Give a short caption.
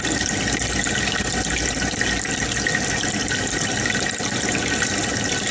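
Steady bubbling and splashing of aquarium water from the tank's aerator and filter.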